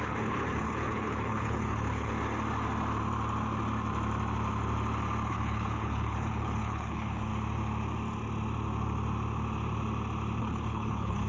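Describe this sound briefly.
Swaraj 744 FE tractor's three-cylinder diesel engine running steadily as the tractor drives through wet mud.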